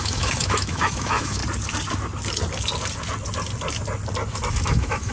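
Garden hose water splashing onto a wet concrete patio while several dogs drink from the stream, a steady crackle of short splashes and laps with dog noises mixed in.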